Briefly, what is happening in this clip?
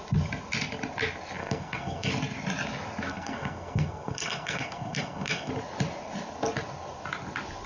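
Small plastic Lego pieces clicking and clattering as they are handled, fitted and pressed together on a wooden table: irregular light clicks throughout, with a few louder snaps.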